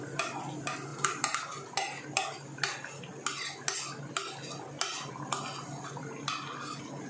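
A spoon scraping and tapping against a plate, knocking a paste of onion and yogurt off it into a pan, about twice a second.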